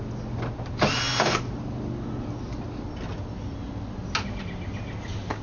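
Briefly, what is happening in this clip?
Cordless drill-driver backing out the screws that hold a motherboard in a computer case.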